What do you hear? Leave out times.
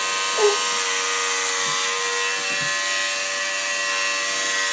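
Electric hair clippers running with a steady buzz while cutting a toddler's hair.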